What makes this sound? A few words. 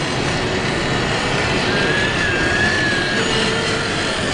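RC wheel loader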